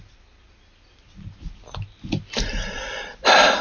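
A man sighing: a longer breath out, then a short sharp breath near the end, after a few soft low knocks.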